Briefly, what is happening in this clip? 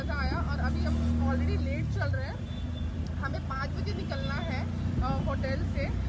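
A woman talking over the steady engine and road rumble of a moving auto-rickshaw, heard from inside the cabin.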